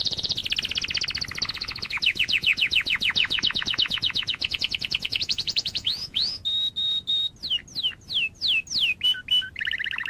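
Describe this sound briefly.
Domestic canary singing.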